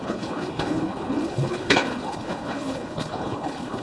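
Chopsticks stirring and lifting sauce-coated noodles in a stainless steel bowl, with scattered light clicks and one sharp clack about two seconds in, over steady background market noise and faint indistinct voices.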